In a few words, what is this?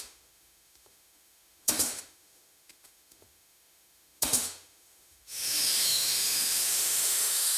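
brad nailer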